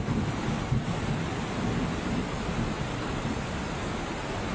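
Steady, loud rush of heavy rain and fast-flowing floodwater.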